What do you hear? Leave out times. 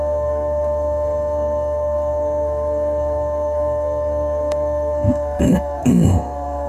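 Steady electric hum of an egg incubator's motor, several pitched tones held level.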